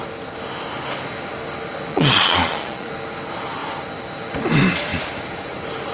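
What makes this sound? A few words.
breathing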